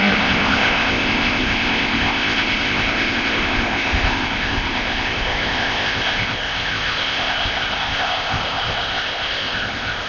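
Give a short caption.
Class 754 diesel-electric locomotive hauling passenger coaches away. The engine's hum slowly drops in pitch and fades, leaving a rumble of wheels on rails that keeps getting quieter.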